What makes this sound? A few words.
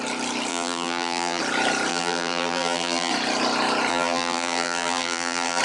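engine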